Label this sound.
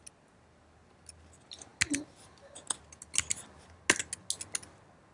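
computer mouse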